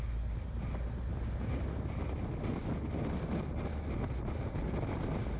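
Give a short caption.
Loud, steady rumble of a moving vehicle, with wind on the microphone.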